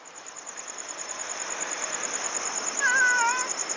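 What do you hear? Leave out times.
A night insect trilling steadily, a fast even high-pitched pulsing chirr.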